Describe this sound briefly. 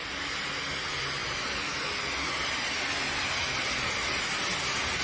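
John Deere pulling tractor's engine running flat out under load as it drags the weight sled down the track, getting louder over the run.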